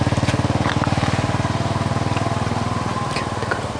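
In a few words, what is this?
vehicle engine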